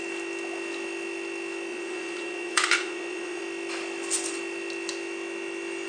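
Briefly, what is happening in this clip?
A steady, even hum from a small motor or electrical appliance, with a few short clicks and taps from bamboo skewers and meat being handled in a bowl.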